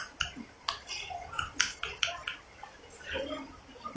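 A baby handling and mouthing a plastic-and-silicone teether: a quiet scatter of short sharp clicks and wet smacks, about half a dozen in the first two and a half seconds.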